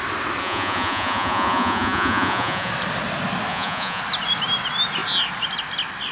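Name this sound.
bird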